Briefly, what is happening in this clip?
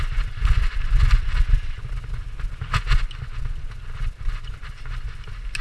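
Mountain bike riding fast down a dirt singletrack, heard from a camera carried on the bike or rider. Wind rumbles on the microphone under a steady crunch of tyres on dirt, with clattering rattles and knocks as the bike hits bumps.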